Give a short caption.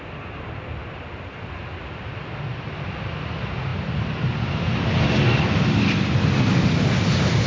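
McDonnell Douglas MD-11F trijet freighter taking off at full power.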